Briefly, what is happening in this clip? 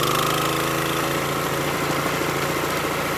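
Small gasoline engine of a hydraulic log splitter running steadily while the ram drives a large round onto the wedge.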